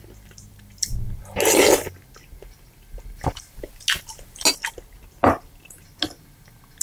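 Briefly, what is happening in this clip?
Close-up mouth sounds of a person eating borscht and string cheese.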